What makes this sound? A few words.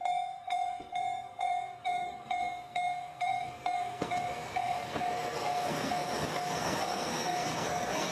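train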